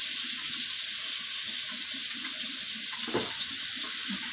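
Flour-dredged beef cubes sizzling steadily in hot oil in a skillet, with a light knock about three seconds in.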